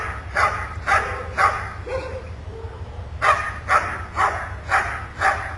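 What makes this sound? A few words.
dog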